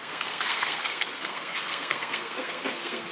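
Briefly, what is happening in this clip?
Forest ambience: a steady high insect drone, with repeated brief swishes of leaves and branches rustling as macaques move in the foliage.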